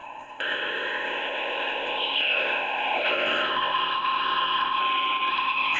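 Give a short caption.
Small portable AM radio on the AM band, putting out loud static hiss with steady whistle tones underneath.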